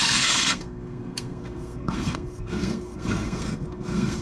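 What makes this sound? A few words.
power drill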